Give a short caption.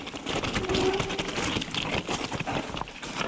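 Mountain bike rattling and clattering as it rolls fast over a rocky, stony trail, with wind rushing over the handlebar-mounted camera microphone.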